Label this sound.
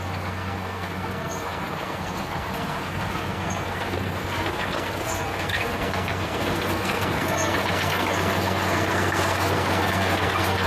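dump truck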